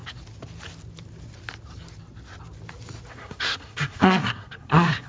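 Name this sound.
dog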